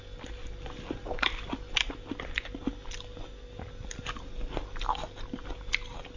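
Close-miked eating: a string of crisp crunches and chewing as a mouthful of julienned pear strips and raw beef is bitten and chewed.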